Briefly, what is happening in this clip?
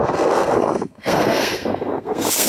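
Rustling and wind noise on the microphone of a handheld camera carried across an open field. It is loud and steady.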